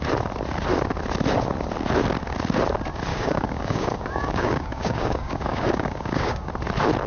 berlin, tempelhofer feld: grasland - DOPAL: grassland
cold and windy afternoon (-10 degrees celsius), snow walk, steps in the snow, short description of the situation by hensch
Descriptions Of Places And Landscapes: december 4, 2010
4 December 2010, 16:01